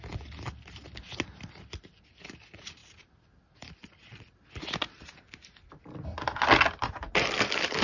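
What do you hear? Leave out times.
Board game components being handled: scattered clicks and rustles of cardboard tiles shuffled in the hand.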